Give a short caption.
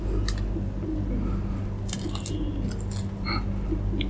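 Close-up chewing and biting of a fried chicken leg: wet mouth sounds with scattered crisp clicks and crunches.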